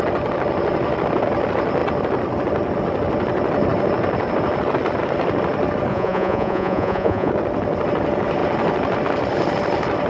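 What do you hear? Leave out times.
Bell OH-58 helicopter in flight: steady turbine and rotor noise with a constant whine.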